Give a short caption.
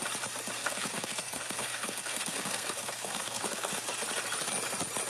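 Ribao electric coin counter running, its motor humming while brass car-wash tokens clatter through it and pour into a plastic cup.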